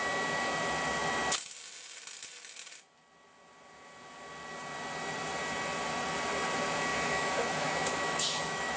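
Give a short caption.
Welding arc crackling steadily, with a thin high whine and scattered sharp pops.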